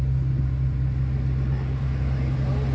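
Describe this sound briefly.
An engine running with a steady low drone.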